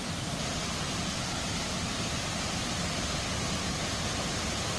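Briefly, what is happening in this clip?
Low, tiered waterfall rushing steadily over broad rock steps, in heavy rainy-season flow. The sound grows gradually louder.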